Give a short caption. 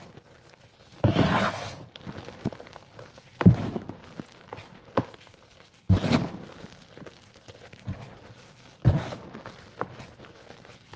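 Blocks of gym chalk crushed by hand into loose powder.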